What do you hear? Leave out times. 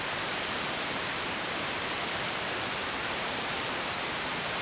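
Steady loud hiss of static noise from the recording or its transfer, unchanging throughout, with no crowd, impacts or voices standing out from it.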